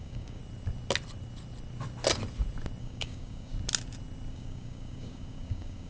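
Four light, sharp clicks and knocks, spread over about three seconds, as the vintage Mr. Potato Head toy figures topple into a heap and are moved.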